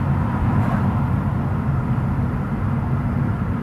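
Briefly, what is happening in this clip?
Steady road and engine noise of a moving car heard from inside the cabin: an even low rumble that holds the same level throughout.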